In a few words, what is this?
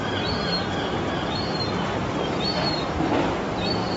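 bird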